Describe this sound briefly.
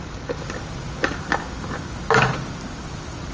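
Scattered clicks and knocks of hands handling plastic water jerrycans.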